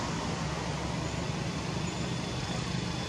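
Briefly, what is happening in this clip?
Steady low rumble of motor noise with a few faint clicks.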